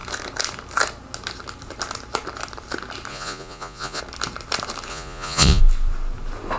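Foil trading-card pack wrappers crinkling and tearing as packs are opened, in a string of small crackles and ticks. A louder thump comes a little over four and a half seconds in.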